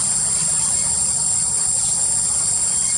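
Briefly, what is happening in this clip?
Steady, high-pitched drone of insects trilling without a break, over a low rumble.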